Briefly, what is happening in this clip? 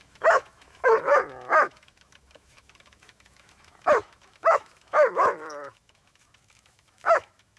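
German shepherds barking in short bursts, several barks at a time.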